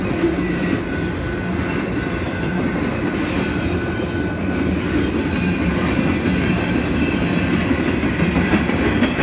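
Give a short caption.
Freight train cars rolling steadily past at a grade crossing: a continuous rumble of wheels on rail, with the clickety-clack of wheels over rail joints.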